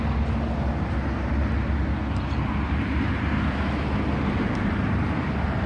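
Steady low outdoor rumble, strongest at the bottom, with a few faint ticks now and then.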